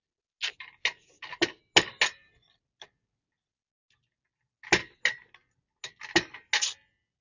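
Metal clicks and knocks from a car jack being worked to lift the car, in two clusters of several clicks each, a couple of seconds apart.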